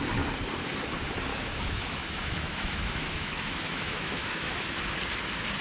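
Steady rushing noise of fountain water splashing, with wind on the microphone adding a low rumble.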